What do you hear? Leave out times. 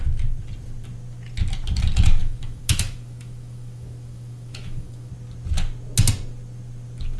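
Typing on a computer keyboard in bursts.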